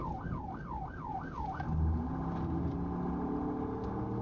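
Police car siren on yelp, sweeping up and down fast, about four times a second. About two seconds in it switches to a steady, many-toned horn note.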